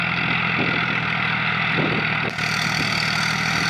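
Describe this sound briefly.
Diesel tractor engine running steadily under load as the tractor, on cage wheels, puddles a flooded paddy field. Its note wavers slightly, and it grows gradually louder as the tractor comes closer.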